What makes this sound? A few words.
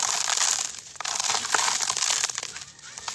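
sand crumbling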